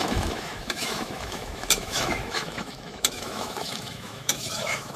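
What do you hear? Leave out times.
A spoon stirring and scraping mutton pieces in a steel kadhai on a gas stove, in several separate strokes, over a faint sizzle. The meat is frying in oil and in the water it has released, before the spice paste goes in.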